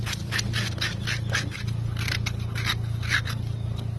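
A toothed coconut scraper rasping the soft flesh out of a young coconut shell in quick repeated strokes, about three a second. The strokes stop shortly before the end.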